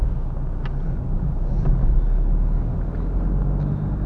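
In-cabin sound of a Renault Clio IV's 1.5 dCi four-cylinder turbodiesel pulling the car along at low town speed: a steady low engine drone with road rumble, and a single click about a second in.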